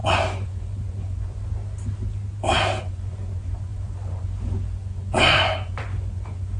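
A man breathing out hard three times, each a short huff about two and a half seconds apart, in time with his crunch repetitions. A steady low hum runs underneath.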